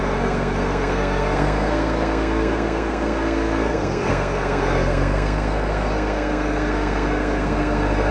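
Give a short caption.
Engine idling.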